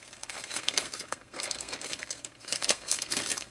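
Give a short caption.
Plastic parts bag being cut open with scissors and crinkling as it is handled.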